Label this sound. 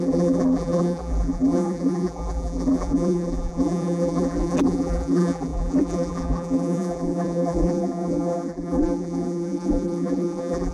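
dirt bike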